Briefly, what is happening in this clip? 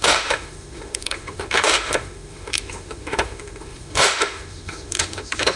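Plastic pop-up toy's lids and buttons snapping as they are pressed shut and worked by hand.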